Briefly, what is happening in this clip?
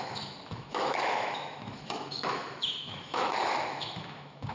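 Squash rally.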